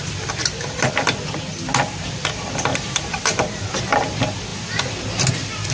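Irregular light clicks and taps from a soldering iron and a TV circuit board being handled while a replacement electrolytic capacitor is soldered in.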